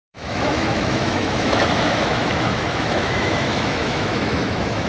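Sea waves washing in at the shore in a steady rush of surf, with wind rumbling on the microphone.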